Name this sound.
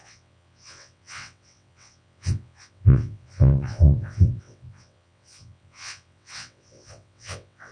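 paintbrush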